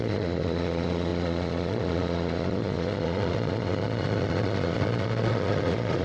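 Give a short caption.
Honda Crosstourer's V4 engine running under way, heard from a camera on the motorcycle over a steady rush of noise.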